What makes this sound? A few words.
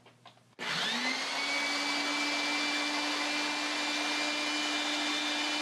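electric drill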